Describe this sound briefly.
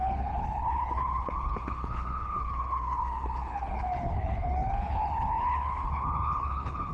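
A siren wailing.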